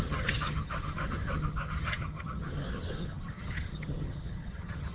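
A dog panting softly and rhythmically over a steady high-pitched drone of insects.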